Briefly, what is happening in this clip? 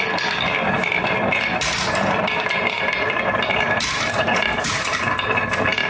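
Several marbles rolling fast down a carved wooden wave track, a continuous rattling rumble as they bounce over the bumps, with a few sharper clacks against the wood.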